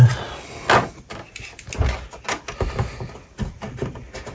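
A utility knife scoring along the edge of a white sheet held against a straight edge, heard as faint, repeated short scratches. A sharp click comes about a second in.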